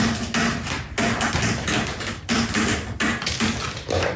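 Kittens play-fighting on a hard floor: irregular light taps, clicks and scratches of small claws and paws, a few a second.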